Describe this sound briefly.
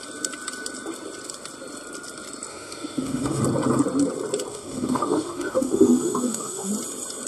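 Scuba diver breathing through a regulator, heard underwater.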